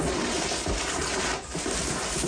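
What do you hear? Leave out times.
Rustling and handling noise as packaged medical supplies are moved and lifted out of a cardboard box, with a few knocks.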